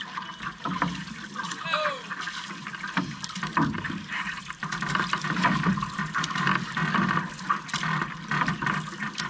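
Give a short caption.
Water rushing and splashing along the hull of a six-person outrigger canoe under way, with paddle blades dipping and pulling through the water on the crew's strokes.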